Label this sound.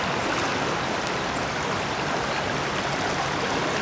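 stream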